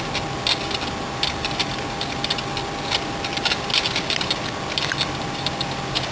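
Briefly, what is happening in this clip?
Light, irregular wooden clicking and tapping from a jointed balsa wood pterosaur model, its wings knocking as the string is pulled to flap them.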